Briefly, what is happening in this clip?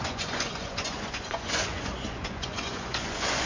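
Shovel scraping and digging through loose, dry soil: a run of gritty scrapes and small knocks.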